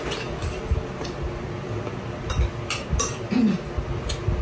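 Spoon and fork clicking and scraping against a plate during eating, a scatter of light irregular clinks.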